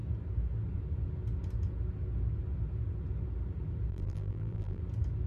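Steady low hum with a handful of faint, scattered clicks as a computer is operated by hand.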